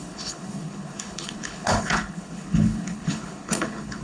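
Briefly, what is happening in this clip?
Close-up slime-handling sounds: faint crackles.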